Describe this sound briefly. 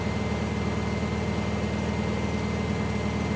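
Beko front-loading washing machine spinning at a steady speed: a constant low motor and drum hum with a thin steady whine above it, with no rise or fall.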